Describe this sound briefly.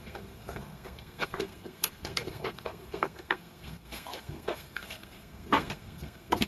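Screwdriver fastening the screws of an amplifier's top cover: irregular small clicks and scrapes of metal on metal.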